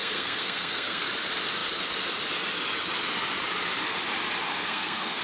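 Steady rushing of a small waterfall pouring into a pool, an even hiss-like water noise.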